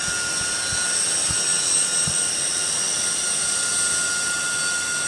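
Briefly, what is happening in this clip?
Small coaxial radio-controlled helicopter hovering with its rotor head at slow speed.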